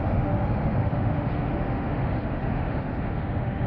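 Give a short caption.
Steady low rumble of a vehicle driving slowly, heard from inside it, with a few faint high chirps.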